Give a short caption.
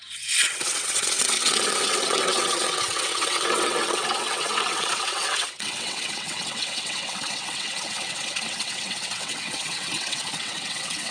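A stream of water pouring into an empty black plastic tub and splashing as it fills.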